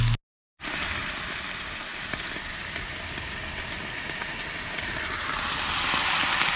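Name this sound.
frying meat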